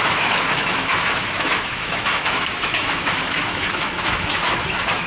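Small clicks and taps of snail shells and a metal spoon as cooked snails are picked from their shells and dipped into a stone mortar of sauce, over a steady hiss of background noise.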